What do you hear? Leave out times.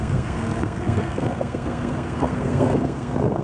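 Wind rushing over a bicycle-mounted microphone while riding, with the tyres rolling on the paved trail and small clicks and rattles from the bike.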